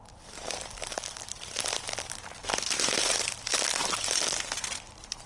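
Footsteps in hiking shoes crunching and crackling through dry, dead grass and straw. Each step crackles, quiet at first and loudest about halfway through, with a short pause near the end.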